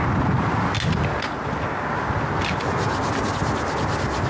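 A person's hands being rubbed together briskly in quick strokes to warm them against the cold, after a few sharp clicks about a second in. A low wind rush sits underneath.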